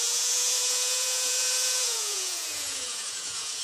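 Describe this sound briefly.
Power drill spinning a fiberglass rod with a rotary brush inside a dryer vent pipe, scrubbing out lint.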